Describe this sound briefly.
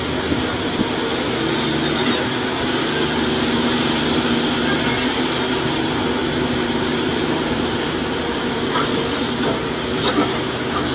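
Cat 336 hydraulic excavator's diesel engine running steadily under load as it digs and loads dirt into a dump truck.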